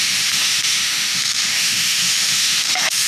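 Sausage and rice jambalaya sizzling steadily in a cast iron skillet over campfire coals. A long-handled spatula scrapes the pan a few times near the start as it is stirred, with scattered clicks later.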